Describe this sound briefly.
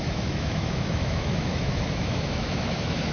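Waterfall on a mountain creek, a steady full rush of falling water.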